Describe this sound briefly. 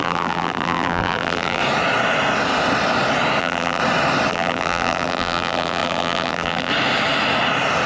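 Plumber's torch flame burning with a steady hiss while it heats a copper pipe joint on a brass boiler air separator.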